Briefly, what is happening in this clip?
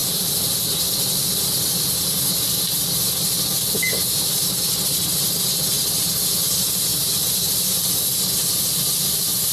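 Pressure cooker on a gas burner hissing steam from its lid valve, a steady high hiss that slowly grows louder as the pot comes up to pressure.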